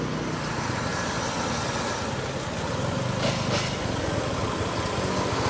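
Road traffic running steadily, with a motor scooter's engine coming close and passing near the end.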